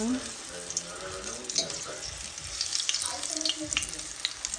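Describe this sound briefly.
Oil sizzling around a batter-coated roll deep-frying in a stainless steel skillet.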